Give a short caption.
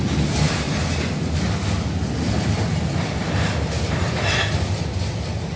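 A 71-605A (KTM-5) tram running along the line, heard from inside the passenger car: a steady low drone of motors and wheels on the rails, with brief clatters several times.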